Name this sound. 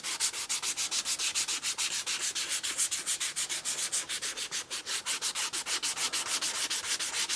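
sandpaper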